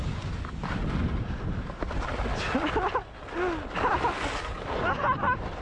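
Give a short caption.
Strong wind buffeting the microphone, a heavy constant rumble, over the wash of the sea.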